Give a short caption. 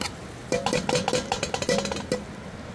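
A spoon stirring and scraping food frying in a large aluminium pot over a portable gas burner, with irregular clicks against the pot and sizzling throughout.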